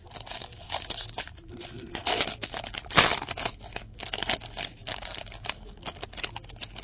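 Foil wrapper of a 2016-17 Fleer Showcase hockey card pack crinkling as it is handled and ripped open. The loudest rip comes about three seconds in, and the crinkling and crackling go on for several seconds after it.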